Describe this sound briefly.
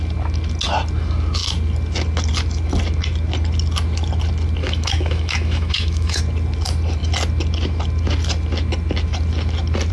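Close-up crunching and chewing of crisp unripe green mango slices.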